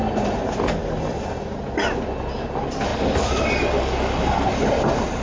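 Interior of an Alexander Dennis Enviro500 MMC double-decker bus on the move: a steady rumble from the engine and road, with scattered rattles and clicks. One sharp loud knock comes about two seconds in, and a smaller knock near the end.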